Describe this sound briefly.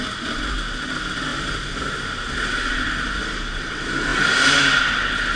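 A 250 cc two-stroke enduro motorcycle engine running under load.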